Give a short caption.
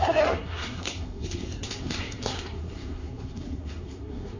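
A small dog whining in excitement.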